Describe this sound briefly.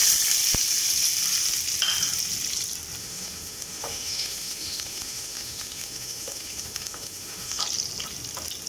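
Cashew nuts frying in shallow oil in a pan.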